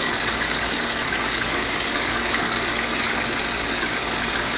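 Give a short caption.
Steady rush of water in a garden pond, with a constant high-pitched tone running over it.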